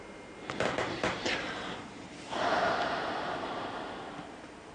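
A few short clicks, then a man's long breathy exhale through the nose and mouth, a sigh that lasts about two seconds and fades out.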